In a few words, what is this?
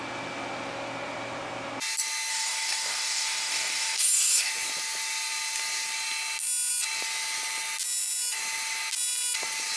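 TIG welder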